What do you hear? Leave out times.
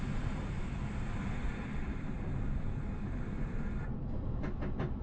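Bernese Oberland Railway narrow-gauge electric train running on plain adhesion track: a steady low rumble of wheels and motors, with a few sharp clicks.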